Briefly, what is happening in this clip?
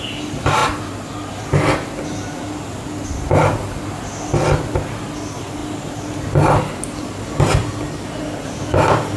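Hand embroidery needle pricking through taut fabric and the thread being drawn after it.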